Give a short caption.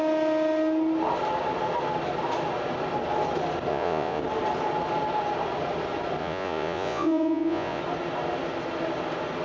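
Adelaide Metro 3100 series diesel railcar sounding its horn.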